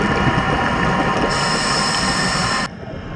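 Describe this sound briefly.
Underwater ambience through a camera housing.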